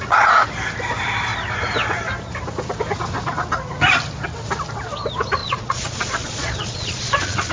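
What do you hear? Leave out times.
Gamefowl chickens clucking in short, soft calls while they feed.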